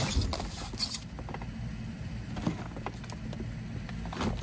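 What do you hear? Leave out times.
Rummaging in a dumpster's trash as plastic soda bottles and cans are pulled out: an irregular run of knocks, clunks and crinkles over a low steady rumble.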